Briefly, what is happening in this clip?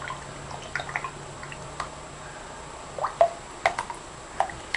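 Small water splashes and drips from two Roborovski dwarf hamsters swimming in shallow water, heard as scattered short plinks.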